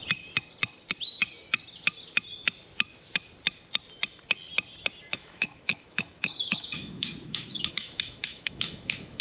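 Hammering: a steady run of sharp strikes, about three a second, with birds chirping in the background.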